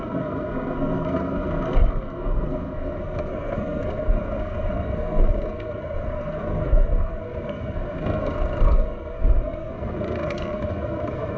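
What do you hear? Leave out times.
A steady mechanical drone heard underwater, like distant engine noise carried through the water, with scattered faint clicks and a few low thumps.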